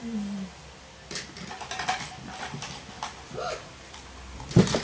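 Small plastic toys clattering and clicking against each other as they are picked through and sorted by hand from a pile on the floor, with a louder knock near the end.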